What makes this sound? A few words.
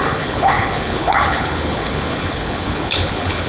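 animal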